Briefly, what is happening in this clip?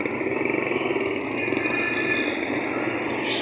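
Motorcycle riding through heavy traffic.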